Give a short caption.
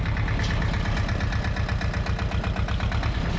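SAME tractor's diesel engine running steadily, heard from the driver's seat, with an even, rapid low firing pulse.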